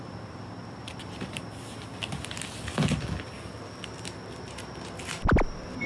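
A black cat and a tabby kitten tussling: faint scuffling of paws on the floor, a short hissing cry from a cat about halfway through, then loud thumps near the end.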